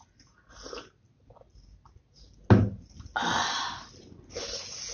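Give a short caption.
Close mouth sounds of eating by hand.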